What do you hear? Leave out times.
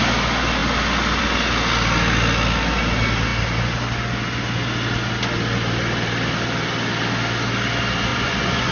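UNC 060 mini skid-steer loader's engine running steadily as the loader drives and manoeuvres. Its hum grows a little louder and softer as it moves about.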